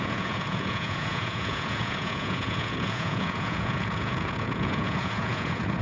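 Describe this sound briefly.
Loud, steady rush of freefall wind buffeting a skydiver's body-mounted camera, a deep roar without pauses.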